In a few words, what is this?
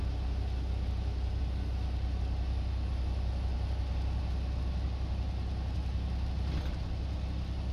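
truck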